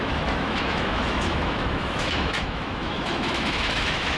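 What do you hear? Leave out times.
A rake of bogie hopper wagons rolling past during shunting, their wheels clattering over rail joints in a steady rumble, with a few sharp knocks and clanks.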